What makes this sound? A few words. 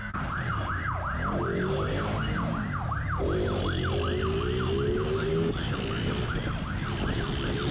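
police siren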